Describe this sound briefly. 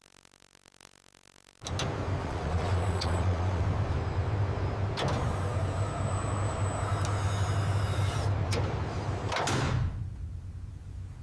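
Assembly-line machinery: a steady motor hum with several sharp metallic clicks, starting suddenly.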